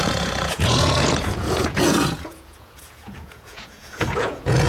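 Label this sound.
tiger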